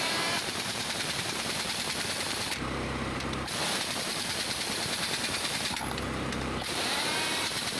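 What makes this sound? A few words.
impact wrench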